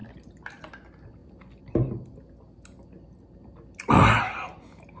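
A man drinking from a plastic shaker bottle, with quiet gulping and mouth sounds and a short thud about two seconds in. About four seconds in comes a loud, breathy exhale.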